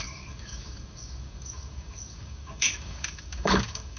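Two sharp clicks about a second apart and a few fainter ticks as small fishing tackle (swivels, hooks and heavy mono line) is handled on a worktop.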